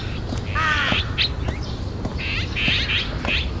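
A crow caws once, about a second in, over faint outdoor background sound.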